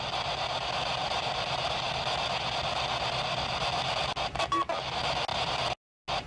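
Ghost box sweeping through radio stations: a steady hiss of static, with brief chopped fragments of radio sound about four and a half seconds in. The sound cuts out for a moment and the same fragment plays again. The investigators take the fragment for a girl's voice answering with her name.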